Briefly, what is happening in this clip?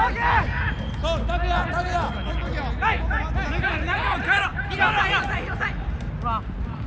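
Players' voices shouting calls to each other during a football match, in a few louder bursts between quieter talk.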